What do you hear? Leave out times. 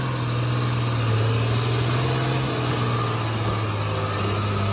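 Tata truck diesel engines running steadily.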